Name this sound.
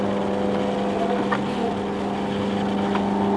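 motor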